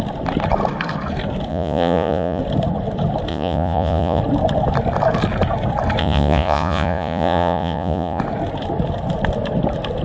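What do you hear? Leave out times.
Underwater ambience picked up by a submerged camera: a low, muffled rumble of water, with scattered sharp clicks throughout.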